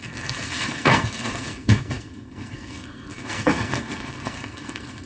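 A package being handled and opened by hand: faint rustling, a sharp click about a second in, and a few softer knocks.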